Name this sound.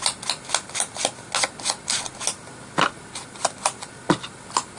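craft handling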